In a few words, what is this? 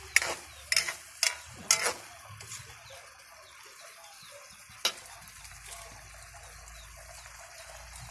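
spoon stirring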